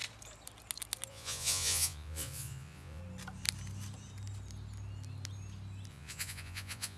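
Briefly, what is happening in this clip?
Gray squirrel eating dried corn at a wooden feeder: scattered small clicks and crunches, over a steady low rumble.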